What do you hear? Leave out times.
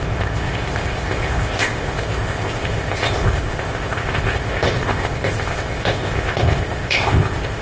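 A wooden spatula stirs eggplant and bok choy in a simmering sauce in a metal wok: a soft steady bubbling and sizzling with frequent sharp knocks and scrapes of the spatula against the pan.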